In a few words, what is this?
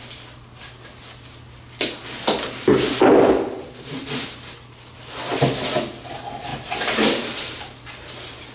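handling noise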